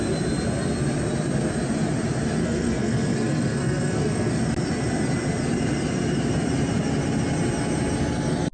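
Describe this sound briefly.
Helicopter engine starting up in the cockpit with the doors off.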